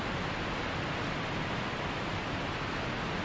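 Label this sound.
noise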